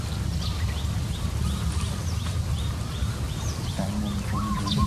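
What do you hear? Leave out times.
Outdoor birds chirping and calling.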